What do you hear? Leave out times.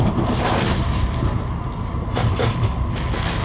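A cardboard shipping box being cut open and its flaps pulled back: a handful of short scrapes, rustles and knocks of cardboard and tape.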